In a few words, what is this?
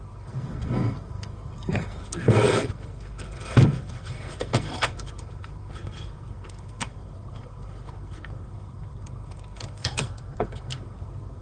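radio cassette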